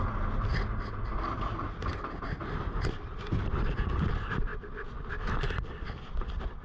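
Tractor-trailer's diesel engine running steadily, with many irregular clicks, knocks and rattles over it.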